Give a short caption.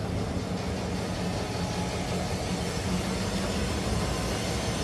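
A freight train rolling slowly past close by, diesel locomotives running with a steady low drone that grows louder as they come alongside, and a faint squeal of wheels on the rail.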